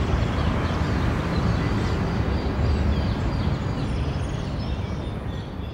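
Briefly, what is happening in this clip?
City street traffic: a steady rumble of vehicles.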